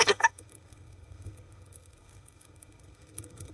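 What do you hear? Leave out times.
Cast metal pieces of a Huzzle Cast Padlock puzzle clicking and clinking as they are turned and slid in the fingers, sped up so the clicks come in quick patters.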